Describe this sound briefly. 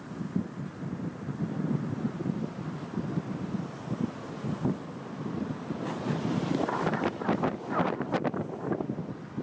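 Wind buffeting the microphone over the steady rumble of a car driving along a road.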